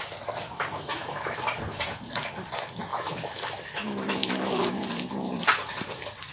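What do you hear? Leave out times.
Kittens chewing and smacking on raw meat, many quick wet clicks.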